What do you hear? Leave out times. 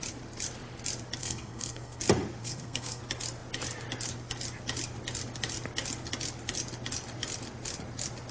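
Ratchet wrench clicking as a brake caliper hold-down bolt is turned out.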